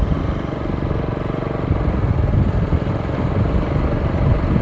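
Motorcycle engine running steadily at low speed while riding over a bumpy unpaved road.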